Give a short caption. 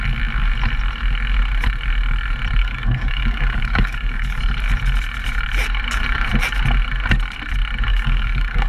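A downhill mountain bike ridden fast over rough dirt trail, heard through two action cameras' microphones. Wind rushes and rumbles steadily on the mics over tyre noise, with frequent sharp knocks and rattles from the bike.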